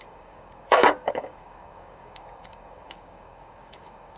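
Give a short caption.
Umarex Smith & Wesson 586 CO2 air revolver firing single shots.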